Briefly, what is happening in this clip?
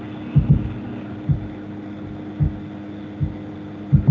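Soft low thumps at irregular intervals, several in quick pairs, over a steady low hum.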